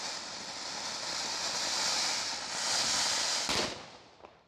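Ganga Jamuna fountain firecracker hissing steadily as it sprays sparks. About three-quarters of the way through, one piece bursts with a single sharp bang. The hiss then dies away near the end.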